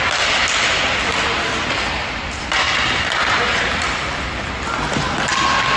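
Hockey sticks clacking against the puck and the ice as a faceoff is taken and play starts: several sharp clacks, spaced a second or more apart, over the noise of the rink and people's voices.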